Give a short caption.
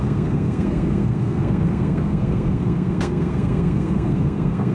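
Steady low cabin rumble of an Airbus A319-131 on the ground before takeoff, its IAE V2500 engines running at idle, with a few faint clicks.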